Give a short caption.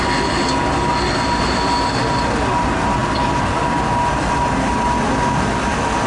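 Exhibition hall background noise.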